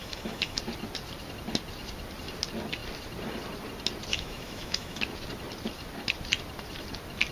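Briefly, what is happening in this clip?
A karambit knife clicking and tapping against the hand as it is flipped around the finger ring.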